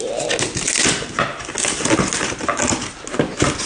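Cardboard toy box and its packaging being handled, a run of irregular crinkles, rustles and small knocks.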